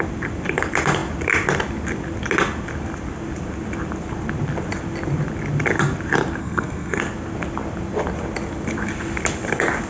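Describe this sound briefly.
Cat chewing dry kibble: irregular clusters of sharp crunches with quieter pauses between them.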